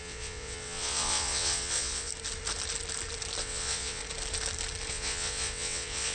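Sausages sizzling in a hot cast-iron skillet: a dense, crackling hiss that swells about half a second in and keeps going.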